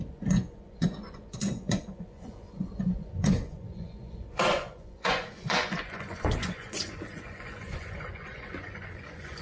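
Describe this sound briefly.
Metal clinks and knocks of a 14 mm spanner working on the cartridge nut of a chrome Franke kitchen mixer tap as the cartridge is undone, irregular.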